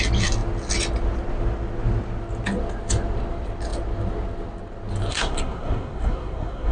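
Dry, papery red-onion skin crackling and tearing as it is peeled off by hand and with a knife, in a string of short crisp rustles, the loudest about five seconds in. A steady low hum runs underneath.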